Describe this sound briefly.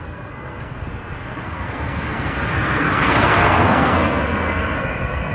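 A car passes close by.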